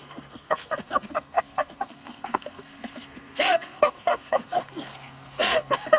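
Dog whining and squealing in a rapid string of short, high cries, with louder yelping cries about three and a half and five and a half seconds in: excited greeting of its returning owner.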